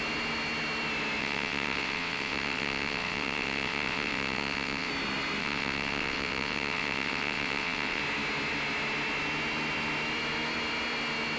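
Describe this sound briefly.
Syma X5C quadcopter's four small brushed motors and propellers whining steadily, heard up close through its own onboard camera, the pitch wavering slightly as it manoeuvres.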